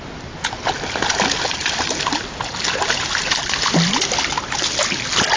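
Water splashing and dripping in irregular bursts, starting about half a second in, as a hooked crucian carp is pulled thrashing from a small pool.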